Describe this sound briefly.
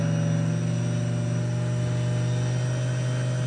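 A 12,000 RPM 775 DC spindle motor on a CNC 3018 Pro mini CNC running, its speed changed on a PWM speed controller.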